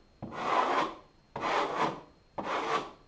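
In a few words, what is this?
drywall knife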